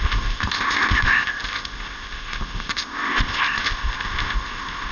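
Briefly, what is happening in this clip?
Mountain bike riding fast down a rough dirt-and-stone singletrack: tyres rolling over gravel and the bike rattling, with frequent sharp knocks as it hits rocks and bumps. Low wind rumble on the camera's microphone runs underneath.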